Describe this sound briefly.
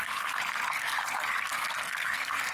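Gentle stream of running water trickling and splashing steadily, a fine even babble with no pauses.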